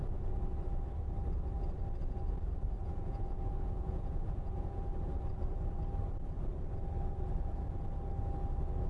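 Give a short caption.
Semi truck cruising at highway speed, heard inside the cab: the diesel engine and road noise make a steady low rumble, with a faint steady whine above it.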